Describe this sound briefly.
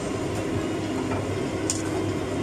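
Slotted plastic spatula stirring a thick creamy sauce in an aluminium frying pan.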